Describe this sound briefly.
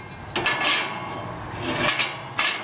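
Stainless steel drip tray of an Argentine V-grate grill being slid in and out, metal scraping and clanking against the grill frame in a series of short scrapes and knocks.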